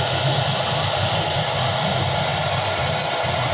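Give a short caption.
Electric spindle of a 5-axis CNC router running at speed while a small end mill cuts a white foam block: a steady, hissy machine noise.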